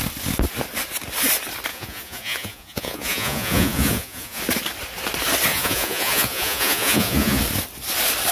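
Sleeping bag being compressed in its nylon Snugpak compression sack, the straps cinched tight by hand: rustling fabric with irregular knocks and bumps, loudest just at the start.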